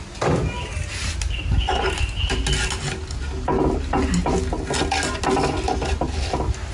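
Clatter of a plastic colander and a glass plate being set down and moved about on a wooden table. There is one sharp knock about half a second in, then a run of lighter clicks and knocks in the second half.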